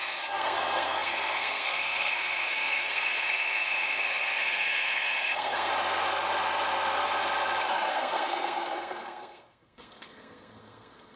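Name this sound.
metalworking tools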